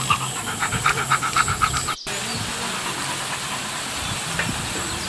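A dog panting fast, about six short breaths a second, for the first two seconds; it cuts off abruptly, leaving only a steady background hiss.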